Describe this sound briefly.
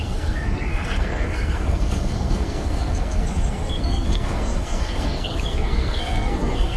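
Small birds chirping here and there in the background over a steady low rumble of wind on the microphone.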